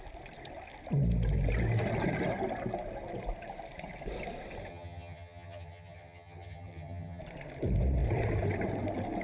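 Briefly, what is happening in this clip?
Scuba regulator breathing underwater.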